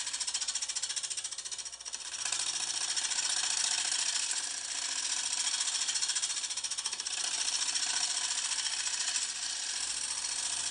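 A round-edged turning tool scraping the uneven end-grain face of a wooden blank spinning on a wood lathe, truing it up: a steady, rapid scraping with the lathe running under it. The scraping eases off briefly about one and a half seconds in.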